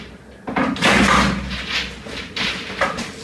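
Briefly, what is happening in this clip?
Coil of PEX underfloor-heating pipe being unwound and handled, its plastic pipe and wrapping rustling and scraping in irregular bursts.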